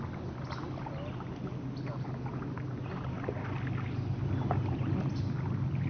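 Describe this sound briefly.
Canoe on a river: scattered light knocks and splashes from paddling over a steady low rush of water.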